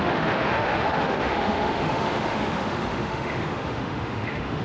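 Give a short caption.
Street traffic noise: car tyres hissing on a wet road, swelling and easing as vehicles pass.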